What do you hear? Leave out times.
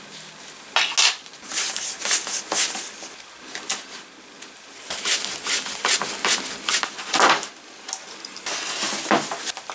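Scattered clicks and scrapes of a screwdriver and small plastic and metal parts as an angle grinder is taken apart.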